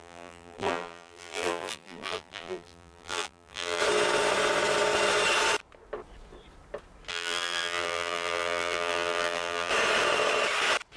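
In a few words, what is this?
rotary hammer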